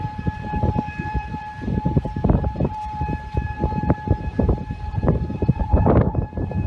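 Outdoor tornado warning siren holding a steady tone, with gusty wind buffeting the microphone in loud low rumbles and thumps, strongest about five and a half seconds in.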